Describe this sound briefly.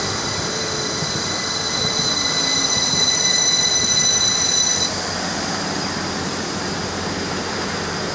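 Class 333 electric multiple units on the line, running close by.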